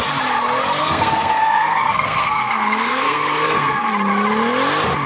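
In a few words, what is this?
drift car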